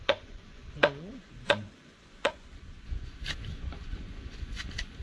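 A knife chopping on a wooden board: about seven sharp, irregularly spaced strikes.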